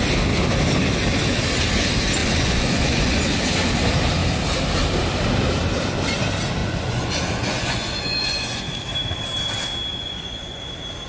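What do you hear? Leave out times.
Freight trains rolling past on adjacent tracks, an intermodal train of double-stack container well cars and a manifest of tank cars: a steady rumble of steel wheels on rail with occasional clanks.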